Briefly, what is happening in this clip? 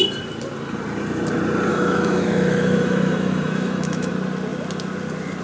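A motor vehicle passing by.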